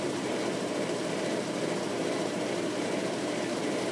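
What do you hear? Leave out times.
Laser engraver running through an engraving job: a steady mechanical hum and whir that does not change.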